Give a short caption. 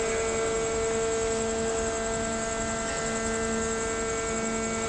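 Steady electric hum of wagon tippler drive machinery, with two strong steady tones and fainter higher ones. Brief rushes of noise come in now and then over it.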